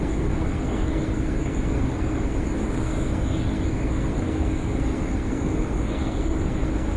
全家超商-枋寮臨海店, Fangliao Township - At the junction
Late night on the street, Traffic sound, In front of the convenience store
Fangliao Township, Pingtung County, Taiwan